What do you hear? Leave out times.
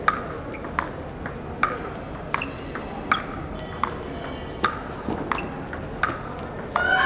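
A long table tennis rally with sandpaper-faced paddles.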